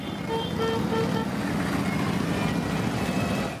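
A large pack of motorcycles on a group ride, engines running together in a dense, steady low sound, with three short horn toots about a second in.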